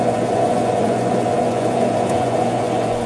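Metal lathe running steadily in reverse with its change gears engaged for single-point threading, a constant motor and gear-train hum with a few steady tones.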